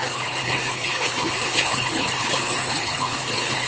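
Steady background hum with faint scraping and light clicks of a metal spoon stirring thick spiced yogurt in a plastic bowl.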